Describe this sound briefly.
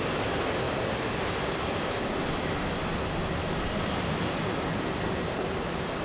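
Twin-engine jet airliner's engines at takeoff power as it lifts off and climbs away: a steady broad rush with a faint high whine, slowly fading.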